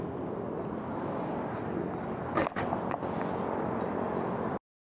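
BMX bike's tyres rolling on smooth concrete as a steady hiss, with a few sharp clicks and rattles from the bike about two and a half to three seconds in. The sound cuts off abruptly near the end, leaving silence.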